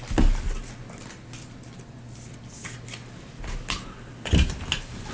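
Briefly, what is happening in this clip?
Crinkly packaging wrapper being torn open and handled.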